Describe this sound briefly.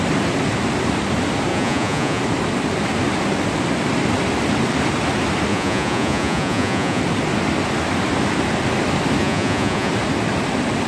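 Flooded river rushing steadily over rapids: the Rappahannock in flood, its muddy water churning over the falls.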